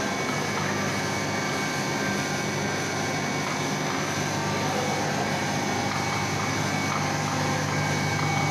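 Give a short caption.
Steel tube mill running as steel strip feeds through its forming rolls: a steady mechanical drone with a low hum and several steady whining tones over it.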